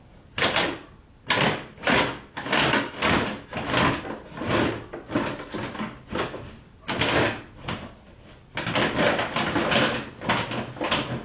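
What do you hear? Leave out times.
A white shopping bag rustling and crinkling in irregular bursts as a Norwegian Lundehund roots inside it with its head, digging for a hidden chew treat, with a few short pauses.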